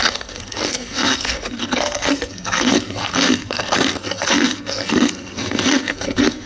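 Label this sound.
chewing frost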